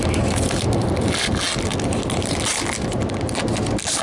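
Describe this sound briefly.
Foil wrapper of a trading-card pack crinkling and crackling as it is torn open and pulled apart by hand, in irregular bursts of crisp crackles.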